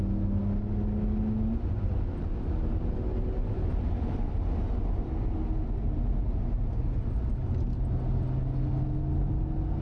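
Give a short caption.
Turbocharged Mazda RX-8's 13B two-rotor rotary engine, fitted with a GReddy turbo kit, heard from inside the cabin under hard track driving. The engine note climbs in pitch under acceleration and drops back several times, over a constant low rumble.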